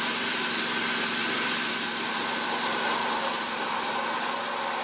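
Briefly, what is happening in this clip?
A high-pressure water-and-abrasive cutting lance jetting against a metal sandwich panel.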